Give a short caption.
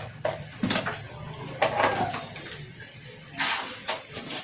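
Scattered light knocks and clinks of kitchen utensils and spice containers handled beside a steel mixing bowl.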